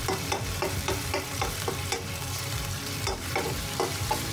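Chopped shrimp sizzling in hot oil in a wok while a slotted spatula stirs them, clicking and scraping against the pan about four times a second over a steady frying hiss.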